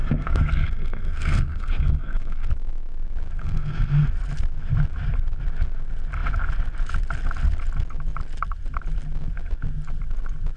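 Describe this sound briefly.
Wind buffeting a small action-camera microphone as a steady low rumble, with frequent short crunches and clicks of boots and poles on snow and rock.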